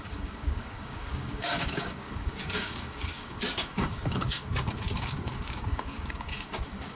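Handling noise as a drink is finished: a few sharp knocks and clacks, then a run of lighter plastic clicks as a clear dome lid is pressed onto a tall plastic cup, over a low rumble.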